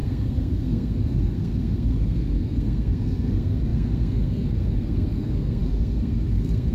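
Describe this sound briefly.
Airbus A320 cabin noise during the descent to land.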